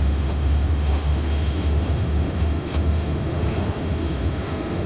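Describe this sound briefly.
An insect's steady, high-pitched trill held unbroken.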